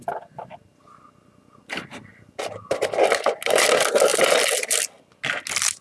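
Foil trading-card booster-pack wrappers crinkling and crackling as they are handled. After a few faint clicks there is a dense spell of crinkling in the middle and another short one near the end.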